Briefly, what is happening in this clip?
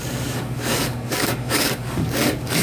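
Cordless drill boring holes through an OSB board in several short runs, the bit grinding through the wood strands. These are starting holes for a jigsaw blade.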